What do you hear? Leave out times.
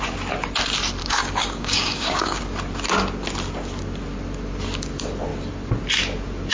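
Paper crinkling and tearing as a cigarette is handled, a run of small sharp rustles and clicks.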